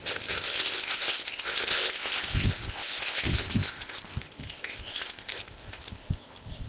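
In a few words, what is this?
wrapper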